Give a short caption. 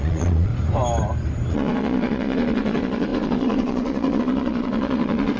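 Narrow-gauge steam train running on the rails.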